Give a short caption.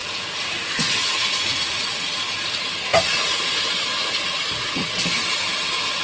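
Masala-coated chicken dropped into hot oil and ghee in a metal pot.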